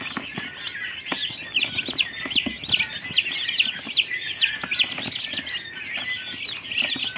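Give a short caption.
A brood of young chicks peeping continuously, many high chirps overlapping.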